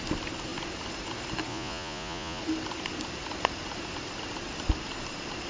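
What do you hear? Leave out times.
Underwater ambience heard through an action camera's waterproof housing: a steady hiss with faint high whining tones, broken by scattered sharp clicks and taps.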